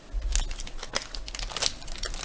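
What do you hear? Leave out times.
Foil wrapper of a Panini Contenders baseball card pack crinkling and tearing as it is ripped open by hand.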